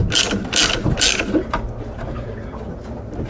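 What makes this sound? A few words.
ratchet wrench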